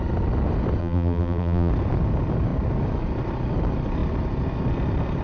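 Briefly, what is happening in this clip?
Honda CRF250L's single-cylinder four-stroke engine running as the dual-sport motorcycle rides over a rocky creek bed, its pitch rising and falling with the throttle.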